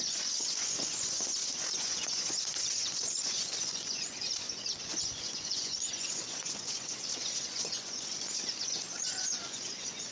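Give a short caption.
Dry peanut plants rustling and crackling as they are pulled up by hand from dry soil, with many short clicks and snaps, over a steady high-pitched background chorus.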